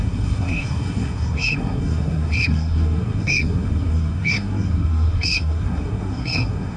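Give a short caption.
Newly hatched quail chick peeping.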